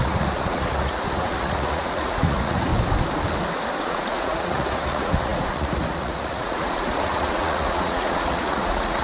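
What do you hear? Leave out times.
Shallow river current rushing steadily over a gravel riffle around the wading angler.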